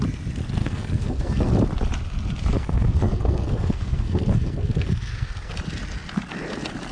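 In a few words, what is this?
bicycle tyres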